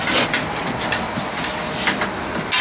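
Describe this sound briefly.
Hand tools knocking and prying at timber while stapled fixings are worked loose: a run of irregular sharp knocks and clicks.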